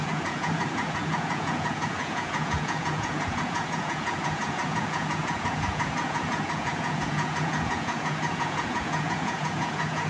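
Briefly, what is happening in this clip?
Steady low hum with a constant pitched whine, and a few faint soft knocks as the cardboard box is handled.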